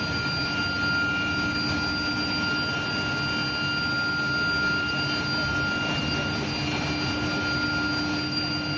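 Induction heat-treatment line for steel bars running: a loud, steady industrial roar with a constant high-pitched whine and a lower hum held throughout.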